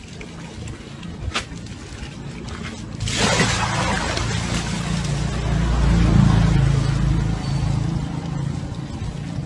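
Water from a garden hose running into a plastic tub. About three and a half seconds in, a sudden louder rush of water sets in and fades away over the next few seconds.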